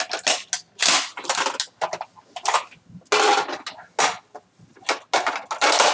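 Hard plastic Nerf blaster parts clattering and clacking as they are handled and fitted together: a run of sharp knocks and rattles, the loudest right at the start and another about a second in.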